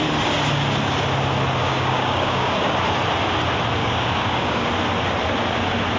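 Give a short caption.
Steady expressway traffic noise: cars, vans, buses and trucks passing at speed, with the low engine hum of heavier vehicles coming and going as they pass.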